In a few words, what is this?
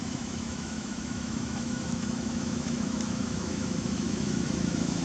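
rumble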